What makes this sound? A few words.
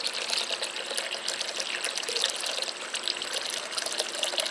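pouring water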